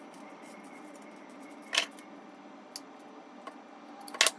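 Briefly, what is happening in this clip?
Wire cutters snipping through the rotary phone's wires.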